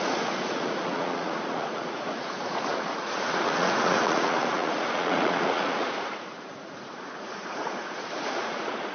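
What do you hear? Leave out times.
Small waves breaking and washing up a flat sandy beach.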